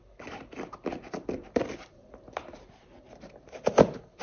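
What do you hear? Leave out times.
Handling noise of a studded football boot and crinkly tissue paper: scattered rustles and scrapes with a few sharp knocks.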